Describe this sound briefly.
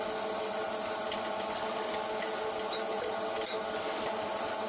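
A metal lathe runs with a steady whine while a 16 mm spiral-fluted reamer cuts into a drilled hole in a metal block, making a continuous scraping hiss.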